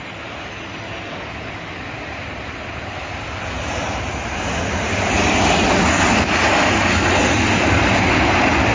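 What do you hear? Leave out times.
Jet engines of a narrowbody airliner rolling down the runway just after touchdown.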